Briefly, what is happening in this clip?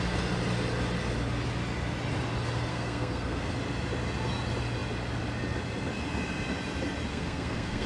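BNSF intermodal freight train's trailer-laden flatcars rolling past, a steady rumble of steel wheels on rail.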